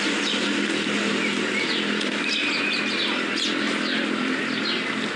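Small birds chirping, many short down-slurred calls in quick succession, over a steady low hum.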